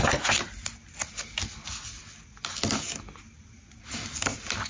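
Cardstock being handled and slid on a craft mat while double-sided tape is pulled from its roll and pressed along a folded edge: scattered short paper rustles and taps, with one sharper click about three seconds in.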